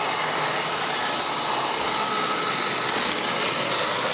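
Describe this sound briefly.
HO-scale model train running along its track: a steady mechanical whirr of the small electric motor and wheels on the rails.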